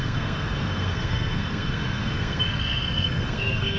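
Steady rushing noise, with a high steady tone about two and a half seconds in and another near the end.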